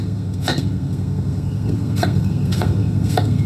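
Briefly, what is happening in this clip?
Knife chopping peeled winter melon into chunks on a thick round wooden chopping block.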